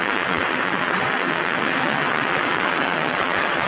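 Muddy river in flash flood rushing through its channel: a steady, dense wash of water noise.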